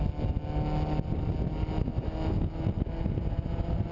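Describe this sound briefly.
Mazda MX-5's four-cylinder engine pulling hard on track.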